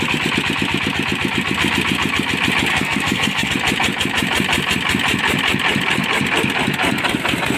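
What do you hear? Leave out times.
Single-cylinder diesel engine of a mobile rice-hulling vehicle running with an even pulsing beat.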